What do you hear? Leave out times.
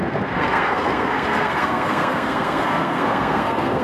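Boeing 767-300 airliner's jet engines on landing approach, passing low overhead: a loud rushing jet noise that grows steadily louder, with a faint high whine in it.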